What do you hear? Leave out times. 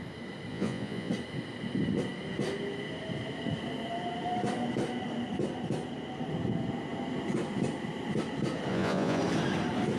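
JR East electric multiple-unit train pulling out along the platform. Its traction motors whine in a slowly rising tone as it gathers speed, and its wheels click over the rail joints, often in pairs.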